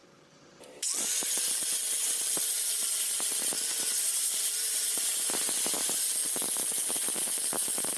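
Angle grinder switched on about half a second in and run against the flat of a steel knife blade: a steady motor whine under a loud rasping grind.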